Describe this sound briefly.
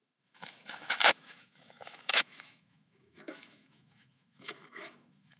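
Cardboard being torn apart by hand for bee-smoker fuel.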